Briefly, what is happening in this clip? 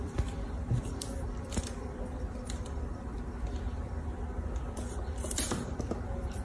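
Small scissors snipping plastic drinking straws into short lengths.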